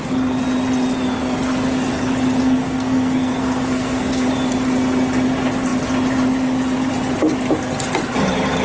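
A fishing boat's engine running with a steady hum, with water washing along the hull, and a few light knocks about seven and a half seconds in.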